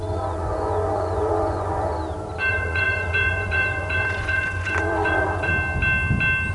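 Air horn of an approaching Norfolk Southern freight's lead locomotive, a GE C44-9W, sounding a chord in several long blasts. From about two and a half seconds in, a bell rings steadily about twice a second alongside it.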